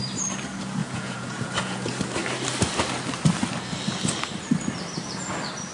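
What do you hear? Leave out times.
A horse's hoofbeats, soft and muffled on the sand arena surface, as it moves around the arena.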